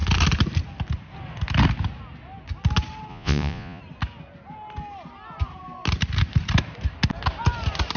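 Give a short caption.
Black-powder muskets firing in a ragged, continuous volley, many shots overlapping with no pause, with men's voices yelling over the gunfire.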